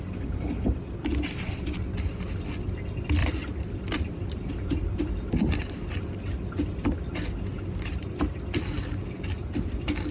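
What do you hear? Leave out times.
Irregular soft taps, clicks and crumbly rustles of hands pressing pork chops into breadcrumbs in a plastic tub and setting them in a steel bowl.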